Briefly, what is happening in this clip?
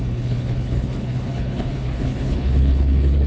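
Inside a moving car on a wet road: steady engine and tyre drone.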